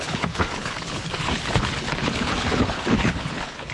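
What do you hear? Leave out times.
A tree being felled: dense cracking of wood and branches crashing and rustling through the surrounding trees as it comes down.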